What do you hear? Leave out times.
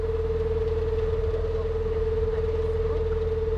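Narrowboat engine running steadily at low revs.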